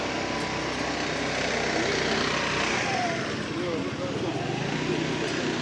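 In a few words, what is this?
street ambience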